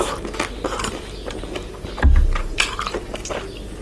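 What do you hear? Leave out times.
Close-up mukbang eating sounds from a man eating fish curry by hand: wet chewing with many small mouth clicks and smacks.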